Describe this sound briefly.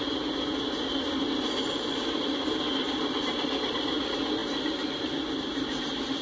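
Freight train's tank cars and autoracks rolling past, a steady rumble of steel wheels on the rails with no break.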